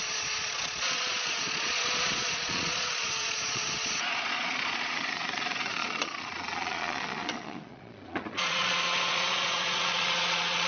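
Handheld angle grinder grinding the end of a small steel tube to shape it, its motor whine dipping as the disc bites the metal. About five seconds in, the whine falls as the grinder winds down. It runs again near the end and stops abruptly.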